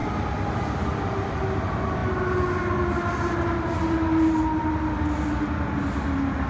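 MTR M-Train electric multiple unit's traction motors whining under steady wheel-and-track rumble. The whine falls steadily in pitch as the train slows into a station platform.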